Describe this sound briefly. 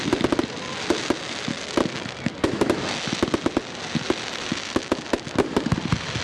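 Aerial fireworks bursting in a dense, unbroken barrage.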